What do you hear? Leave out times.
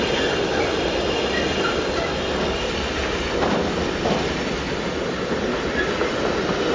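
A train running past on the tracks.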